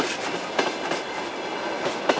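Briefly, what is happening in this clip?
Freight train of open gondola wagons rolling past close by: a steady rumble of wheels on rails, with many sharp clicks as the wheels cross rail joints.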